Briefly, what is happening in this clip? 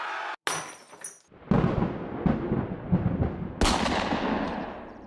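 Scissors cutting and tearing packing tape on a cardboard box: several stretches of ripping and crackling, broken by short gaps.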